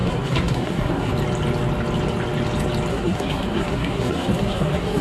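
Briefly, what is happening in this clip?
Aquarium water trickling and dripping steadily, typical of a filter's return flow splashing into the tank, with a faint steady motor hum underneath.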